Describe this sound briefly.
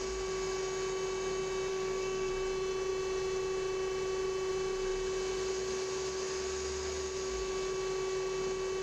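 VW Vento 1.6 petrol four-cylinder engine running in the open engine bay.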